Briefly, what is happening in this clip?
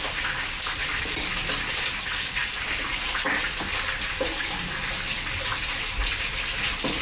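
Fish frying in hot oil.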